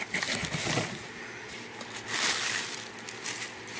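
Plastic packaging and air pillows rustling in a cardboard shipping box as items are handled, in uneven bursts with the loudest rustle about halfway through.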